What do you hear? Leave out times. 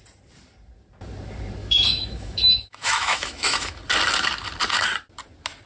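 A string of small kitchen sounds.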